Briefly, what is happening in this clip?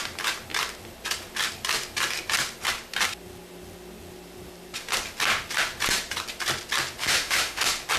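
Chef's knife chopping jalapeño peppers on a plastic cutting board.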